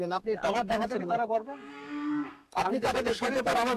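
A man talking, broken about halfway through by a cow mooing once: a single held call of about a second that drops in pitch at its end.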